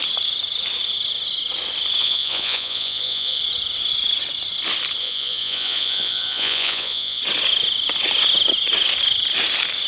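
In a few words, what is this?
crickets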